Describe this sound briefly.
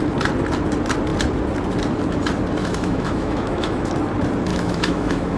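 A 3×3 Rubik's cube being solved by hand: its plastic layers turned in quick runs of irregular clicks and clacks, over a faint steady hum.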